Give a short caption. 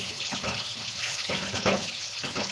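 Wooden spoon stirring and scraping a spiced chicken and vegetable mixture frying in a metal kadhai, over a steady sizzle.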